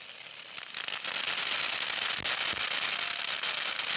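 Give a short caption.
Several ground firework fountains going off at once.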